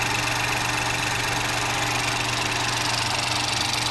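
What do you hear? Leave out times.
Ford EcoSport's turbocharged EcoBoost 1.0-litre three-cylinder engine idling steadily, heard up close under the open hood, just after an oil change.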